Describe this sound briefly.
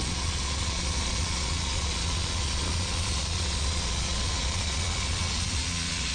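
Tormach 1100M CNC mill running with a steady machine hum.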